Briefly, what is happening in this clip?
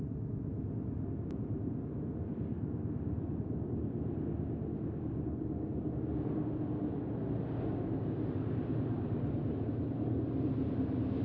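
Lashup of BNSF GE diesel-electric locomotives working hard upgrade under load.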